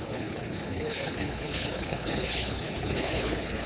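A heavy motor vehicle, such as a truck, running past on the road: a steady low engine rumble under a broad noise, with a few short hissing bursts.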